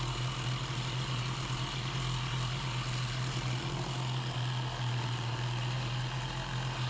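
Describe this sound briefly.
Milwaukee Sawzall reciprocating saw running steadily without a break as it cuts through a steel mounting bracket that is at least half an inch thick by the owner's reckoning.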